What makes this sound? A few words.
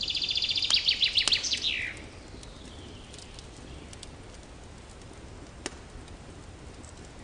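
bird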